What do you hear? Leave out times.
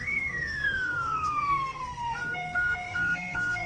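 Police sirens cycling through their modes: a pulsed tone, a fast yelp and a slow rising-and-falling wail.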